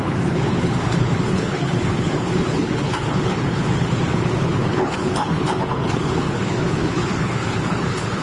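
Steady street traffic noise, a continuous low rumble of passing vehicles, with a few short sharp clicks about five to six seconds in.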